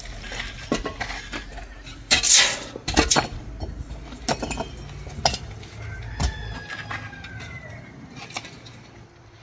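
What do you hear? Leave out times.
Irregular knocks and clinks of hard objects being handled.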